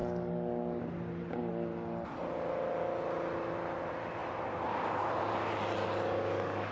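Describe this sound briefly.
Classic rally cars' engines running on the road.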